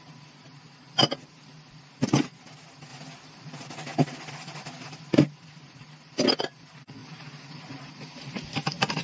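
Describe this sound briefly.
Glass bowls and dishes being hand-washed in a stainless-steel sink.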